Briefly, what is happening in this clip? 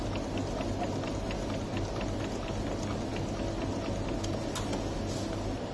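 Epson L130 inkjet printer printing a sheet of sublimation paper.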